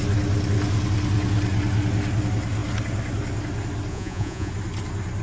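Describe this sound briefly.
Toyota Coaster minibus engine running.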